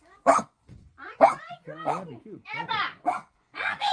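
A dog barking, with sharp barks about half a second and one and a half seconds in.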